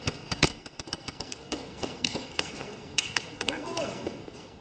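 Scattered airsoft gunfire: irregular sharp cracks, sometimes several a second, the loudest one under half a second in, thinning out toward the end.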